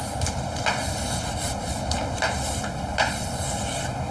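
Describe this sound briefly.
Chalk writing on a chalkboard.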